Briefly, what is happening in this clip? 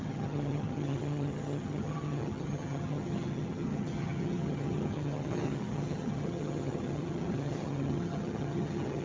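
Steady low machine hum of a shop's refrigerated display cases, with a few faint clicks.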